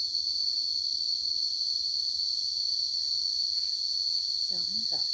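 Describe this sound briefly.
Steady, high-pitched drone of insects, unbroken throughout.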